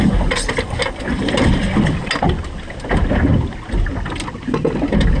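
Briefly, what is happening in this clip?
Water slapping and lapping against the hull of a drifting fishing boat, with wind buffeting the microphone in irregular gusts.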